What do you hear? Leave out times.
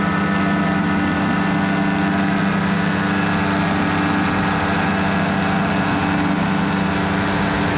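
Paramotor engine and propeller running steadily in flight, a loud, even engine note that holds one pitch throughout.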